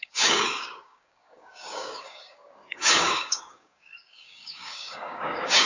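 Yogic breathing in vyaghra kriya (tiger breathing): three loud breaths out through the mouth about two and a half seconds apart, with softer breaths in between.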